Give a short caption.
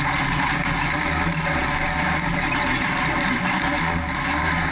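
Honda FL400R Pilot's single-cylinder engine running hard while driving on sand.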